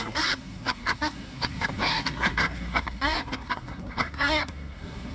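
Domestic ducks quacking, a quick run of short calls several a second, stopping about four and a half seconds in.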